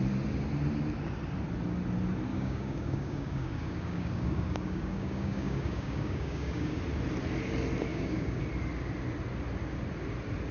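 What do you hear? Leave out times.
Road traffic: a steady rumble of cars going by.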